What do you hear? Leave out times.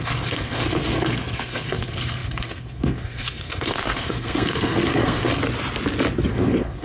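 Soft blocks of dyed gym chalk being crushed and crumbled by hand: a steady dry crunching and crumbling, broken by sharp snaps now and then as pieces break apart.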